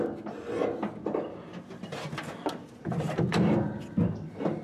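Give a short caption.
Irregular clunks and knocks of hand tools and metal parts, about a dozen spread unevenly, as the upper nut of a front shock absorber is worked loose.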